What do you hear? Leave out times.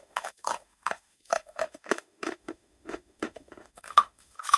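Lumps of chalk being bitten and chewed: dense, irregular crunching, with many sharp cracks and crackles as the chalk breaks between the teeth.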